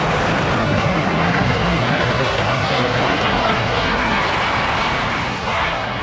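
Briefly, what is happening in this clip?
Jet airliner's engines passing by.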